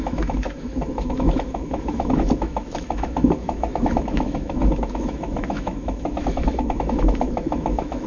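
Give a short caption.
Mountain bike rear freehub ratchet clicking rapidly and evenly as the wheel turns without pedalling, over a low rumble.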